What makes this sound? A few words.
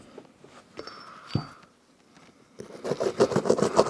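brush scrubbing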